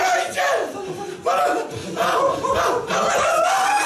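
Two men shouting together on stage in a run of long, loud cries without words, four in a row, each about a second long, the last rising in pitch.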